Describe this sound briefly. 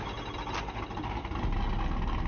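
Customized Chevrolet Monte Carlo SS's V8 engine running loudly with a deep, low exhaust, with a few sharp clicks over it.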